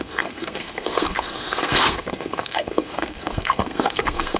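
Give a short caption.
Close-miked chewing and mouth sounds.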